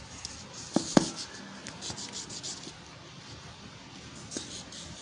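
A red Doms colour pencil scratching faintly across paper as it is drawn with. Two light clicks come about a second in.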